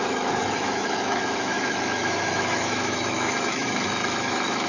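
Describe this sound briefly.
Small two-cylinder model steam engine running steadily, a continuous mechanical running sound.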